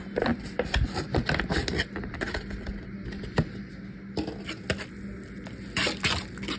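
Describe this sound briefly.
Gravy mix being stirred in a pot.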